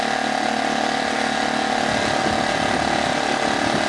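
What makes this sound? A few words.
outboard motor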